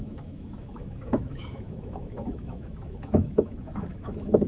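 Water lapping against a small boat's hull as it rocks at sea, with a few light knocks on board.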